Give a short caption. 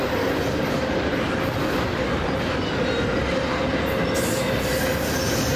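A train's cars rolling past at close range: a steady, loud rumble of steel wheels on the rails, with a steady ringing tone over it.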